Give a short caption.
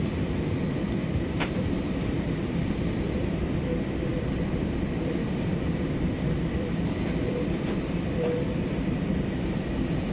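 A jet airliner's turbofan engines at taxi power, heard from inside the cabin over the wing: a steady low rumble with a faint high whine, and no change in power.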